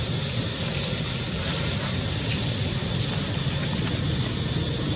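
Steady outdoor background noise: a low rumble with a fainter hiss above it and a few faint ticks.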